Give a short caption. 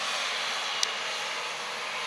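Distant Case tractor's diesel engine running steadily while it pulls a tillage implement across the field.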